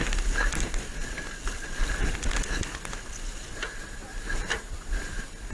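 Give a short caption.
Mountain bike rolling fast down a rocky singletrack: tyres crunching over loose stones, with irregular clicks, knocks and rattles from the bike.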